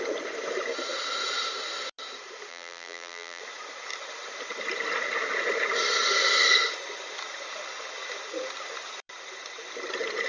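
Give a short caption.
Scuba diver breathing through a regulator underwater.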